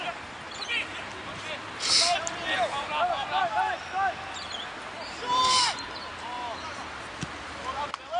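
Several men's voices shouting short calls across the field at once, with loud hissing bursts about two seconds in and again near six seconds, over a steady low hum.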